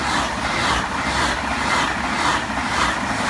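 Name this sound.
train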